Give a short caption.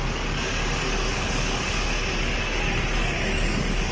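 Crowd and road noise.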